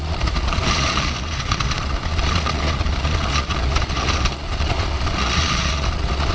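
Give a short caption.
Freefall wind rushing over a skydiver's camera microphone: loud and steady with a deep buffeting rumble, jumping up in level just as the jumper leaves the aircraft door.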